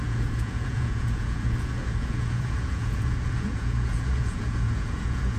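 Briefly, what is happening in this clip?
Steady low rumble of a moving vehicle, running evenly without a break.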